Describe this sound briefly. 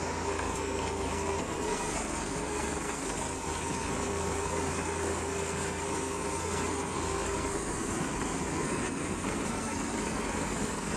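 Diesel tractor engine running steadily under way, heard from the driver's seat, with a combine harvester working close alongside.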